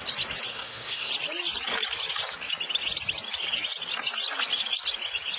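Many European goldfinches twittering at once: a dense, steady, high-pitched chatter of overlapping calls.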